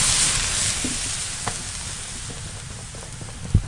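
Water squirted onto a hot wood-fired saj, the domed iron griddle, sizzling and hissing, loudest at first and dying away over about three seconds. A single small knock near the end.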